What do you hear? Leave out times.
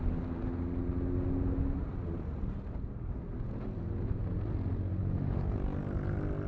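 A car driving, heard from a camera mounted outside by the door.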